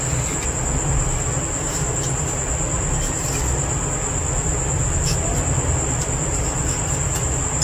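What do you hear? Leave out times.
Soft scraping and occasional faint clicks of a small kitchen knife twisted inside a peeled apple to cut out the core. Under it runs a steady, high-pitched, cricket-like whine and a low background hum.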